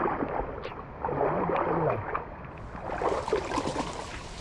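Water sloshing and splashing around the legs of a person wading through a flooded stream, with scattered small splashes and knocks.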